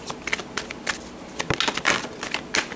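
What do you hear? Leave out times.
A deck of tarot cards being shuffled by hand.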